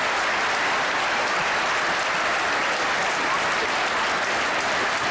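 Large crowd applauding steadily, a dense unbroken clatter of clapping hands.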